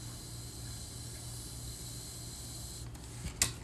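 Low steady electrical hum with faint high hiss, and a few soft clicks near the end.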